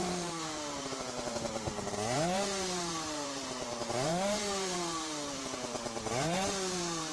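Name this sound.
motorcycle engine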